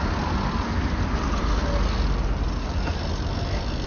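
Steady rushing noise of a BMX bike being ridden: tyres rolling on concrete sidewalk and wind, with street traffic, heaviest in a low rumble.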